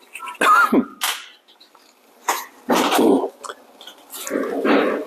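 A man coughing three times, about two seconds apart.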